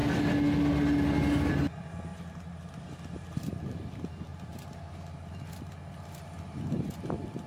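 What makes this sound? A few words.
train horn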